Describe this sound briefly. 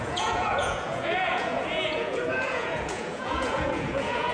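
Basketball bouncing on a hardwood gym court.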